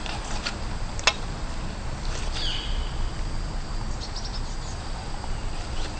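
Woodland ambience: a steady outdoor background hiss with a few short bird chirps. There are some faint clicks in the first second and a half, and a thin, high, steady tone from about two and a half seconds in.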